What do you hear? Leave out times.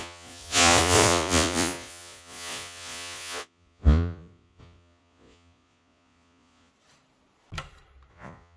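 A bathroom door being handled.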